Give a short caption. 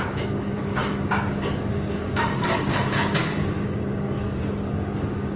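Industrial sewing machine with a steady motor hum, broken by three short bursts of rapid clattering.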